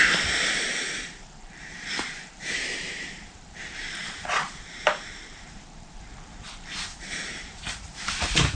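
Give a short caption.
A man breathing hard through his nose while holding a forearm plank on a wooden floor, with repeated sniffs and puffed-out breaths.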